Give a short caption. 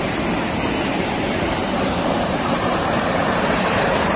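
Steady rushing of running water from a mountain stream.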